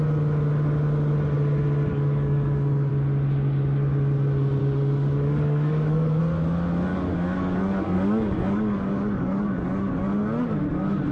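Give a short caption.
Polaris Khaos 850 snowmobile's two-stroke engine running under way over snow, mostly at steady revs.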